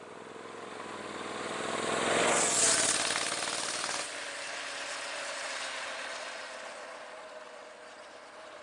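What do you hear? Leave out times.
A motorcycle approaching and passing close by on the road.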